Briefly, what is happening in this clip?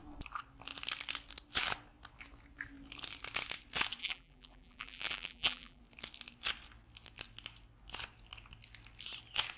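Clay model with a glossy-coated shell being squeezed and torn apart by hand, crackling and crunching in quick sharp bursts.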